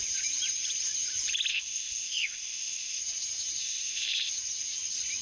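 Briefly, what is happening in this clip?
Natural ambience of many short bird chirps.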